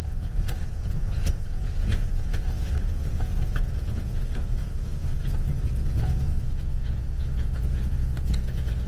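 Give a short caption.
Steady low rumble of road and engine noise inside a moving coach bus's cabin, partly stripped out by noise reduction.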